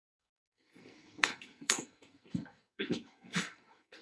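Rustling, bumps and footfalls of a person moving about close to the microphone as she gets up and steps back onto a yoga mat: a run of short irregular rustles and knocks starting about a second in, the louder ones roughly every half second.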